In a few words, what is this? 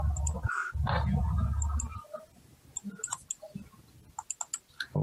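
computer mouse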